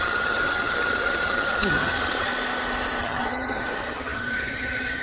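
Bauer 20V cordless heat gun running: a steady high-pitched motor whine over the rush of its fan blowing air. A click about two seconds in, after which the whine sits a touch higher and a low hum joins it.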